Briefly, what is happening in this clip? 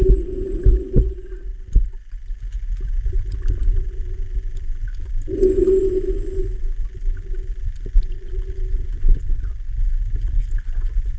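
Underwater sound picked up by a camera just below the surface of the sea: a steady low rumble of moving water.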